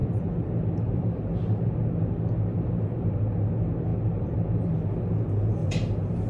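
Steady low room hum and background noise, with a brief hiss about five and a half seconds in.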